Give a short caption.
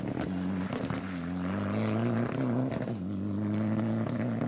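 Mitsubishi Lancer Evolution X rally car's turbocharged four-cylinder engine accelerating hard through the gears, pitch climbing and dropping at each shift.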